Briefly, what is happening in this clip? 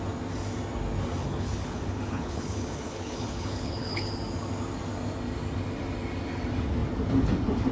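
Queensland Rail New Generation Rollingstock electric train running between stations, heard from inside the carriage: a steady rumble of wheels on the track with a constant hum from the traction equipment.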